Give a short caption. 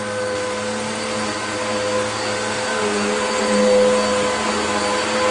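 Bagless upright vacuum cleaner running on carpet with a steady motor whine, getting louder as it comes close.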